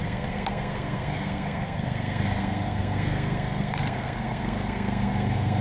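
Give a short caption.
Steady low hum of a distant motor or engine running.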